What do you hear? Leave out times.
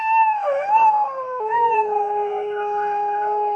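Borzoi (Russian wolfhound) howling.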